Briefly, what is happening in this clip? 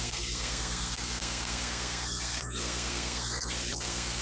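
Steady static hiss with a low electrical mains hum underneath, unchanging throughout.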